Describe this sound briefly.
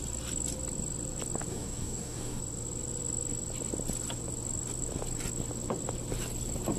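Backyard ambience: a steady high-pitched whine over a steady low hum.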